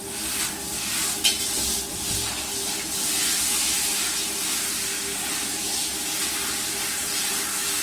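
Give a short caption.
Water from a handheld shower hose spraying onto a dog's thick wet coat and splashing on a tiled floor.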